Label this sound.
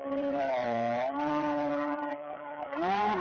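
chainsaw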